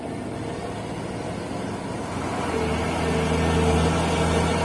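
Heavy tanker truck's diesel engine pulling steadily as the truck comes closer, growing louder. Its low, even engine hum becomes clear about two and a half seconds in and is loudest a second or two later.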